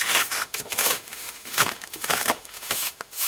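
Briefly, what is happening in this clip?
Hand work with hard objects.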